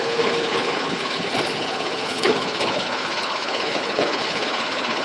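Golf cart driving across grass: steady running noise with light rattles and a few clicks from the cart.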